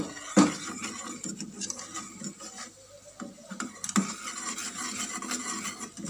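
Wire whisk stirring caramel sauce in a stainless steel saucepan, scraping with light clicks against the pan, and a sharper knock about half a second in and again near the middle. The cornstarch has just gone in to thicken the caramel.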